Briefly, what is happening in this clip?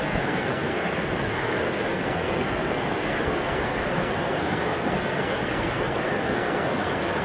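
River water rushing over boulders in shallow rapids: a steady, even rush.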